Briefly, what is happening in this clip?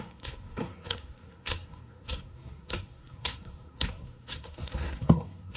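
Dough being kneaded by gloved hands in a bowl.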